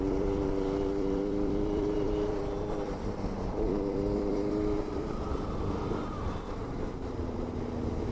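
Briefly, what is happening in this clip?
KTM Duke 200's single-cylinder engine running as the bike rides along, over a heavy low rush of wind on the microphone.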